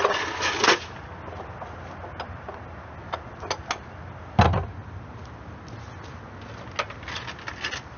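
Clattering and knocking of a jackhammer and a metal hand truck being handled, with a heavy thump just under halfway through as the hammer is set down, then a few lighter clicks and rattles near the end.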